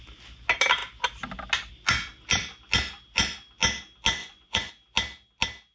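A steady run of about a dozen sharp metallic clicks, evenly spaced at about two a second, each with a short ring, stopping just before the end.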